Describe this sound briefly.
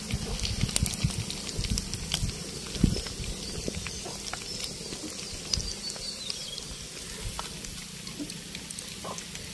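Masala-coated fish frying in hot oil in a clay pot over a wood fire: a steady sizzle with scattered sharp pops and crackles, and a few low thuds.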